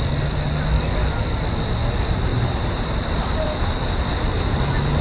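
Crickets chirping in a steady, high-pitched chorus, a fast, even trill with no break.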